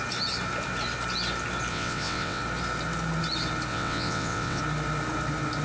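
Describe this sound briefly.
Outdoor ambience.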